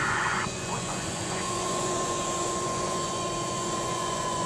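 Steady drone of a light aircraft's engine and airflow, heard inside the cockpit in cruise. A short burst of hiss comes at the very start, and a steady high tone comes in about one and a half seconds in.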